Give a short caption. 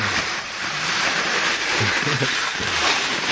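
Noisy, shiny green wrapping paper being torn and crumpled by hand as a present is unwrapped: a continuous crackling rustle.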